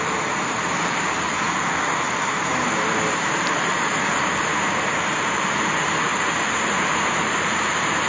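Fireboat spraying its water cannons: a steady rushing hiss of water jets.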